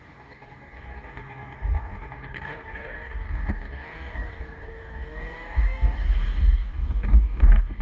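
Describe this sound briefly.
Snowmobile engine revving up and down, its pitch rising and falling repeatedly and growing louder as it comes closer.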